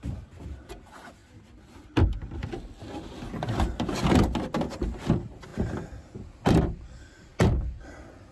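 A run of knocks and clunks of something being handled and shut, busiest in the middle, with a few sharp clunks standing out.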